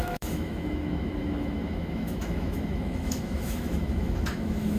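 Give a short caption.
Stockholm metro (tunnelbana) train heard from inside the car while running: a steady low rumble of wheels on the track with a faint motor hum and light ticks.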